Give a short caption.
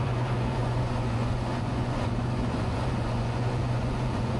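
Cessna 182's engine and propeller droning steadily in cruise flight, a constant low hum under an even rush of noise.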